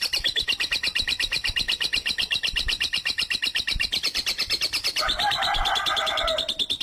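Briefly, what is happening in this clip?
Lovebird's ngekek.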